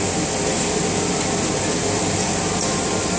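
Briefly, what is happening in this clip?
Pick-and-place machine with six Ezi-Servo axes and modular-belt conveyors running. It makes a steady mechanical noise with a few faint steady tones and occasional faint clicks.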